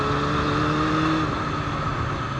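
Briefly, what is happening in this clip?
Motorcycle engine accelerating and easing off through a run of corners, its pitch rising in about five separate climbs and falling back in between.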